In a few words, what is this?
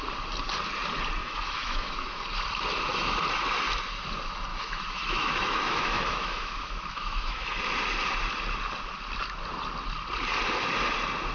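water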